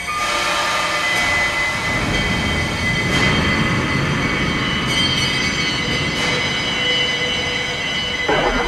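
Electroacoustic soundtrack: many sustained high screeching tones layered over a dense rumbling noise. Near the end comes a sudden rush of noise, then a low steady hum.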